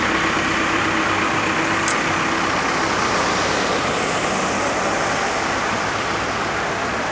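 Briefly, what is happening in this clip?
Floodwater rushing steadily across a flooded street, a continuous noise with a low steady hum underneath.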